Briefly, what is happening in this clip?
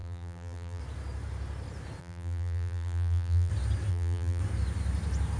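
Irish Rail 071 class diesel locomotive with an EMD two-stroke V12, hauling a freight train.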